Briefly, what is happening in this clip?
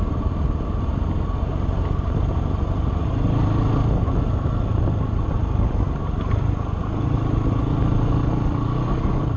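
Dirt bike engine running under load on a trail ride.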